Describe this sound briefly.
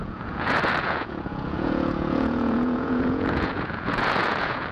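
Dirt bike engine running on a gravel road, its pitch rising and falling as the throttle opens and closes.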